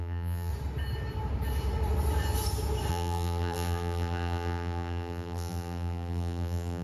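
Freight train led by a GE AC4400CW diesel-electric locomotive passing close by, its diesel engine rumbling deep and growing louder, then double-stack intermodal cars rolling past. Short high-pitched wheel squeals come and go over the rumble.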